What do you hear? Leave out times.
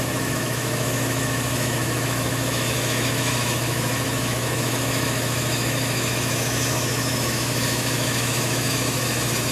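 Band saw motor running steadily with a low hum while its blade cuts a curve through a wooden board.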